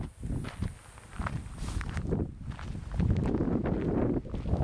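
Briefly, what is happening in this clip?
Footsteps along an outdoor trail, a steady run of short steps under a constant low rumble.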